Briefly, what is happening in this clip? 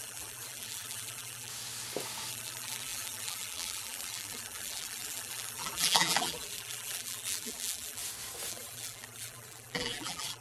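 Finely chopped bell pepper and onion sizzling steadily in hot olive oil in a small frying pan.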